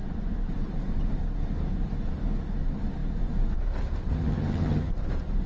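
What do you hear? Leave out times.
Cabin noise inside a Boeing 787-8 taxiing after landing: a steady low rumble from its Rolls-Royce Trent 1000 engines at idle.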